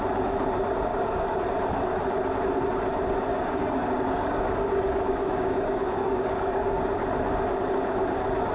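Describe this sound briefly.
Indesit washing machine drum spinning at a constant speed in a 1200 rpm spin cycle, heard from inside the drum: a loud, even hum with a steady whine.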